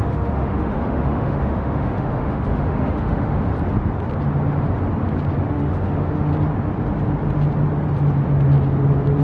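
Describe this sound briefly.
Street traffic: a steady rumble of road vehicles.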